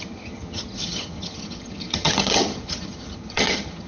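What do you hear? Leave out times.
A kitchen knife cutting through a watermelon on a wooden cutting board.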